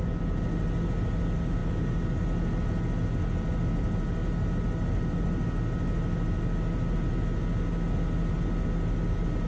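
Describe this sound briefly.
Helicopter in flight heard from inside the cabin: a loud, steady low rotor drone with several steady whining tones above it.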